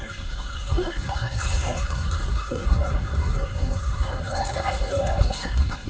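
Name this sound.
goat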